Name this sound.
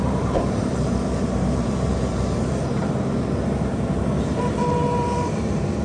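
backhoe loader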